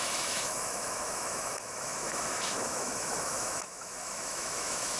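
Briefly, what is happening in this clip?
Homemade potassium nitrate and sugar smoke bomb burning with a steady rushing hiss as it pours out smoke.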